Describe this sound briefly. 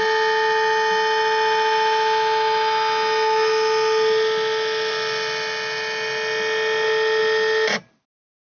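Flatbed scanner running a scan: its carriage motor whines at a steady pitch.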